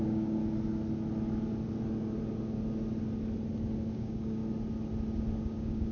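A motor running steadily at constant speed: an even, pitched hum over a low rumble that does not change.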